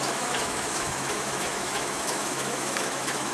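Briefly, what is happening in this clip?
Black treadle sewing machine running steadily as it stitches cloth.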